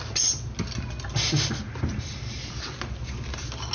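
Dry dog kibble rattling into a stainless-steel bowl about half a second in, then scattered light clicks and crunches as a small dog starts eating from the bowl, over a low steady hum.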